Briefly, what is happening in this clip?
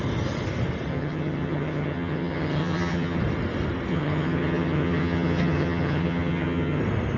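Motorcycle engine running while riding, its pitch shifting as the bike speeds up and slows, with road noise.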